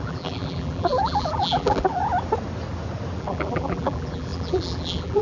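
Chickens clucking, a run of wavering, warbling calls about a second in, a few shorter calls near four seconds, and one low falling note near the end.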